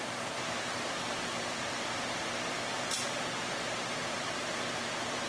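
Lampworking bench torch burning with a steady hiss, over a low steady hum. A single light tick a little over two and a half seconds in.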